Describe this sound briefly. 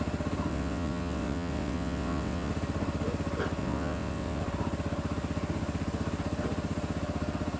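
A 6.5-horsepower gasoline engine driving a belt-driven pressure-washer pump, running steadily under load while the spray gun sprays water.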